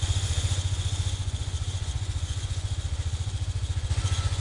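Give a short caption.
Cub Cadet 149 garden tractor's single-cylinder Kohler engine running steadily under load while plowing snow.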